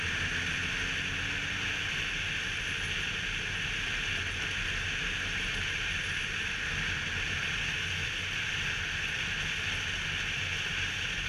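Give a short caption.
Steady wind rush over the camera's microphone at road speed on a BMW R 1200 GS motorcycle, with the low drone of its boxer-twin engine and the road underneath.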